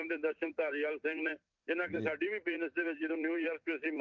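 Speech only: a man talking in Punjabi.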